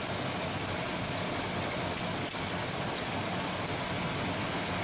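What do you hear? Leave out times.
eep ZSH 30 cylinder screw chipper running loudly, its screw drawing in sawmill offcut boards and chipping them into coarse chips, with a continuous dense machine noise.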